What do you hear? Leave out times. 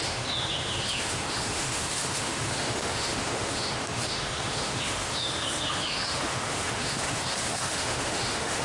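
Forest birds calling in short runs of falling chirps, repeated throughout, over footsteps crunching and rustling in dry leaf litter.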